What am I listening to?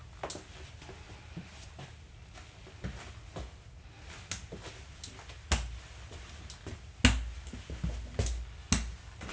Sound effects > Human sounds and actions
walking with cane - various
I couldn't find any sounds of people walking with canes that fit my needs so I made some myself. This is just me (an able-bodied 30-something) walking back and forth in front of my mic using a walking cane in different manners with different gaits. Some on vinyl kitchen floor, some on hardwood hallway floor.